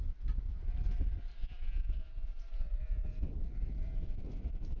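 Sheep bleating, a few long calls running into one another through the middle of the stretch. Wind buffets the microphone as a loud low rumble throughout.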